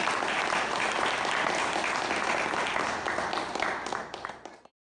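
Audience applauding, a dense patter of many hands clapping that thins out about four seconds in and cuts off abruptly just before the end.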